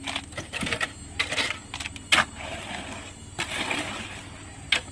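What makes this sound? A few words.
concrete pour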